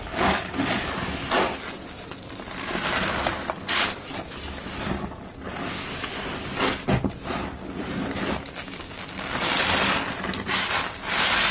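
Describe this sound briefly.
Soap-soaked sponges squeezed and pressed in a basin of liquid-soap foam.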